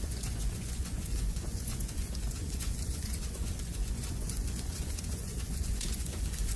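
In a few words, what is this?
rumble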